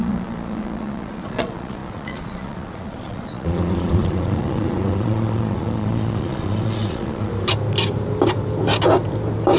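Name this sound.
spoon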